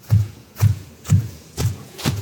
Sound effects > Human sounds and actions
walking angry
Angry walking in the forest
walking, forest, walk